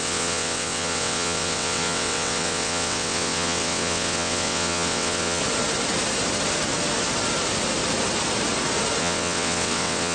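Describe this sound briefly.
Running stone flour mill plant: a steady rushing hiss of machinery and moving air, with a faint constant hum running through it.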